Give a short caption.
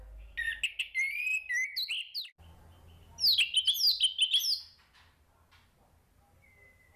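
Orange-headed thrush singing in several bursts of rapid, varied, sweeping high notes, with short pauses between phrases.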